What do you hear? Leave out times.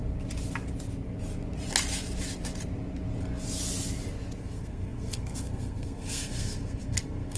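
Paper rustling and crinkling in short irregular bursts as a parchment baking-cup envelope is handled and the paper cards and tags inside it are slid out.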